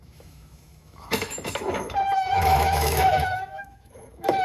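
Plastic underbody trim scraping and squeaking against the car's underside as it is pushed and wiggled into place: a long scrape with a steady squeal from about one and a half seconds in, then a short one near the end.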